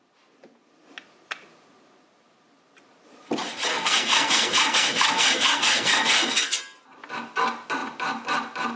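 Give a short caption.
A hand saw or file rasping across threaded metal rod in quick back-and-forth strokes, in two runs.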